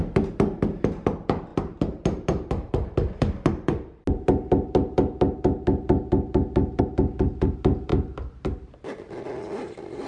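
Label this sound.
cobbler's hammer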